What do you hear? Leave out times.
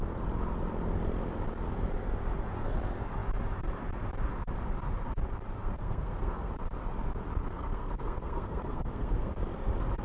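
A motorcycle cruising at steady speed: engine running under a loud, unbroken rush of wind and road noise on the onboard microphone.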